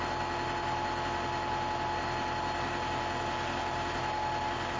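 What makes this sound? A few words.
engine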